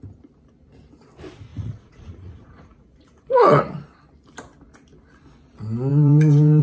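People eating: quiet chewing and light fork clicks. About three and a half seconds in comes a short, loud vocal exclamation that falls in pitch, and near the end a long, low hummed "mmm".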